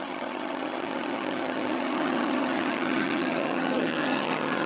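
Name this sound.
motor vehicle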